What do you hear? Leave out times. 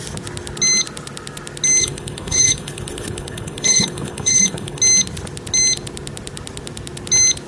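Lowrance Mark-5x Pro fishfinder giving a short high key beep at each button press as its menus are stepped through.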